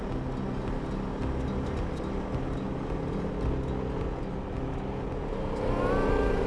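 BMW G310GS's single-cylinder engine running steadily under way, with road and wind noise; the engine note climbs near the end.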